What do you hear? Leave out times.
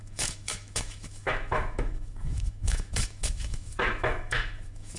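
Gold-edged tarot deck being shuffled by hand: a run of quick, irregular card snaps, with a few longer slides of the cards against one another.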